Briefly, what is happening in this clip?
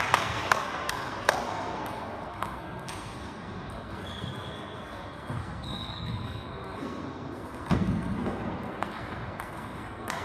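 Table tennis ball clicking sharply off bats and table during rallies in a large hall.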